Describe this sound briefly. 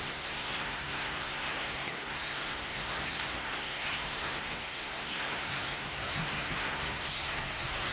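Water running down the lanes of a water slide, a steady rain-like hiss.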